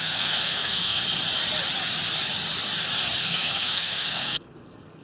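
Floodwater torrent rushing in a loud, steady hiss of water that cuts off abruptly about four and a half seconds in.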